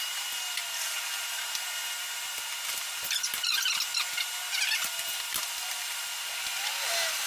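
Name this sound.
epoxy spreader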